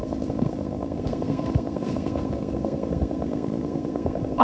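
Small engine idling steadily with a fast, even putter.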